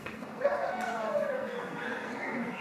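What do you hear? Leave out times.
Indistinct voices of people talking, with a dog barking among them.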